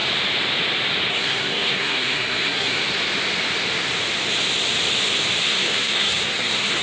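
Steady rushing of moving water, an even hiss that holds level throughout with no separate splashes.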